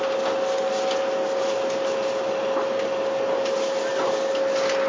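Cabin noise of an electric passenger train on the move: a steady, even-pitched hum over running noise, with a few sharp clicks and rattles.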